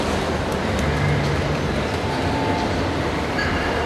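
Steady low rumbling background noise of a large indoor arena with spectators, with no distinct events standing out.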